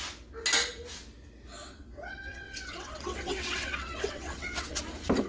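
Raw milk poured from a glass jar into a stainless steel pot, with a click about half a second in and a sharp clink of glass on metal near the end, the loudest sound. In the middle a cat meows a few times with rising and falling calls.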